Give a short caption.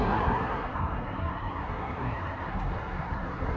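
Car driving in city traffic.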